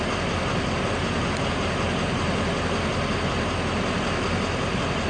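Vehicle engine idling: a steady low rumble.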